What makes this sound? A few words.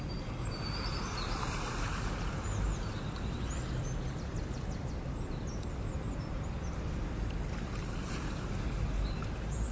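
waves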